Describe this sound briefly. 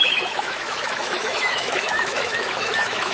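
Steady splashing and trickling of shallow water stirred by catfish wriggling at the bank.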